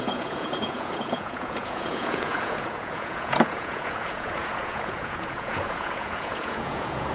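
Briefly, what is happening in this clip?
Wind and water rushing aboard a sailboat under sail, with wind on the microphone.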